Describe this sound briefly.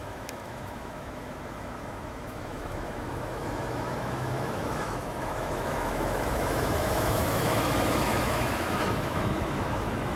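Traffic noise dominated by a flatbed lorry's diesel engine running close by in slow-moving traffic.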